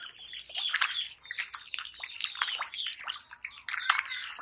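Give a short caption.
Domestic ducks dabbling in shallow water, their bills sifting and slurping through the surface with a constant irregular patter of small splashes and drips.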